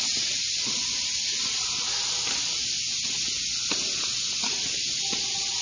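Steady high hiss with a few faint ticks.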